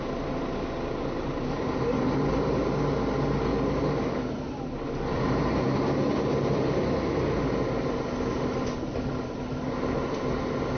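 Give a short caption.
Mercedes-Benz O530G Citaro G articulated bus's diesel engine pulling the bus along, heard from inside the passenger cabin.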